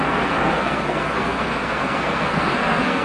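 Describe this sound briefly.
A car driving along with its engine running steadily, along with road and tyre noise.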